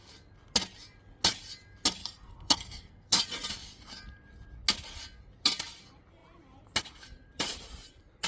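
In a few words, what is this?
knocking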